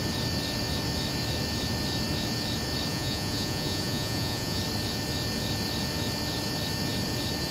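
Crickets chirping in a steady, even rhythm over a low background rumble.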